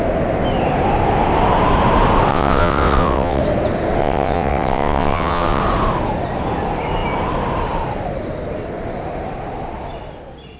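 A whooshing noise that rises and falls in pitch in slow waves about every three seconds, fading out near the end, with birds chirping.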